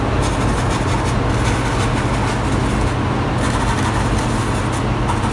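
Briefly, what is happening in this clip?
Paintbrush loaded with acrylic paint brushed and dabbed on the painting surface: faint, irregular scratchy strokes over a steady low hum.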